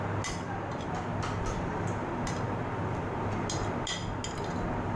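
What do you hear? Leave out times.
Forks and spoons clinking against plates during a meal: about a dozen sharp, irregular clicks.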